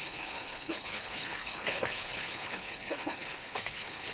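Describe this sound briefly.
Insects droning in one steady high-pitched tone, with scattered rustles and snaps as leaves are picked from vines.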